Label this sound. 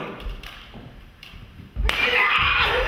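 voice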